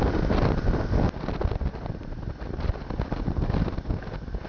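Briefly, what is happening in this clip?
Wind buffeting the microphone of a camera on a moving Yamaha XT225 motorcycle, with the bike's single-cylinder engine running underneath.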